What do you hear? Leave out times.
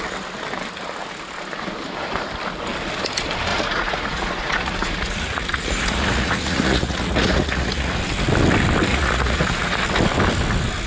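Wind buffeting the microphone.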